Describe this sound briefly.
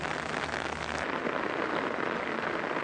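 Heavy rain falling steadily on wet pavement and puddles, a constant hiss of drops.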